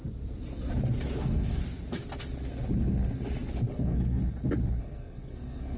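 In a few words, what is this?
vehicle engine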